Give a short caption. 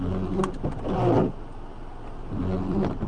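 Car windshield wipers sweeping across wet glass.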